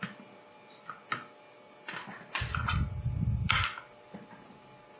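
Hands handling network cables, plugs and small plastic devices on a table: a few sharp clicks and knocks, then a stretch of rubbing and clatter about two and a half seconds in, opening and ending with a sharp click.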